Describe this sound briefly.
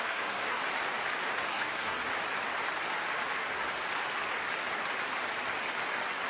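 Concert hall audience applauding steadily after an orchestral performance.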